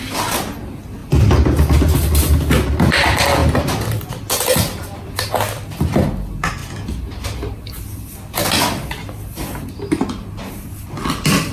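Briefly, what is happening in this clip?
Scattered clicks and knocks of things being handled.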